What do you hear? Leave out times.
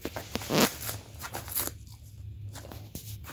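A dog tearing and chewing cardboard in an irregular series of rips and crunches.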